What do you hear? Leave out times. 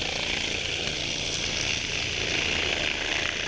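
Rescue helicopter's rotor and turbine running close by as it approaches and hovers.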